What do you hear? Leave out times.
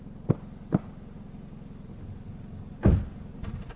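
Clicks and knocks from a 2021 Kia Rio being handled.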